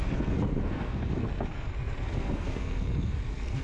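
Wind rumbling on the microphone as a mountain bike rolls fast down a dirt trail, with tyre noise and a few light knocks from the bike going over bumps.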